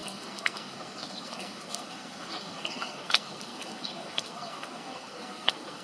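Long-tailed macaque picking up and eating grain from concrete: a faint background with scattered sharp clicks and ticks, the loudest about three seconds in, and a few faint high chirps in the first half.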